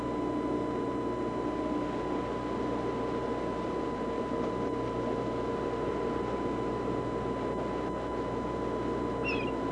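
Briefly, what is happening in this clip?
Steady drone of a boat under way: engine hum over the rush of water from its wake, even in level.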